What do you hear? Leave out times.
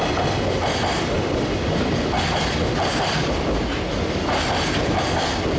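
Freight train of container wagons behind an EF210 electric locomotive rolling past close by.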